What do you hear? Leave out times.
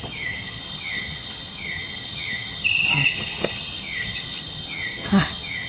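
Dusk chorus of tropical forest insects: a steady, shrill, high-pitched drone.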